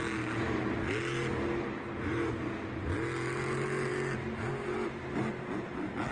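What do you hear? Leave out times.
Monster truck's supercharged V8 engine revving hard again and again, its pitch rising and falling, with several short bursts of noise over it.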